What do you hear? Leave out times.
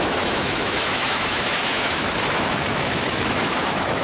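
Helicopter in flight, heard from inside the cabin.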